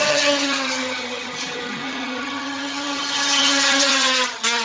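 Formula 500 race snowmobiles' two-stroke engines running hard at high revs as the pack laps the ice oval. The engine note sinks slowly in pitch, then dips and breaks off briefly near the end as a sled lets off.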